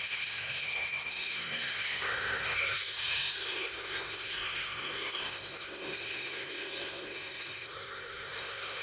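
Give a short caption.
A hand-held rotary tool with an abrasive cut-off disc grinding into the eye of a rusty steel hammer head. Its motor whine is high and steady, with a pitch that sags slowly under load.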